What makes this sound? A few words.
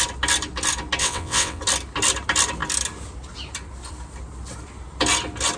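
ratchet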